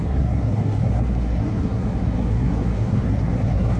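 Steady low running noise of a 2009 NABI 40-LFW diesel-electric hybrid transit bus, with its Cummins ISB 6.7L drivetrain and road noise heard from inside the passenger cabin.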